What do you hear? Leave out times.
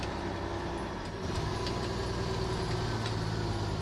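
Fire engine's diesel engine running under way, heard from inside the cab, with road noise and scattered rattling knocks. The engine note changes pitch a couple of times as the truck shifts or changes speed.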